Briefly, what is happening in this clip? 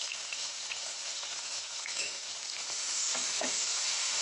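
Sliced onions sizzling in hot groundnut oil in an aluminium pressure cooker.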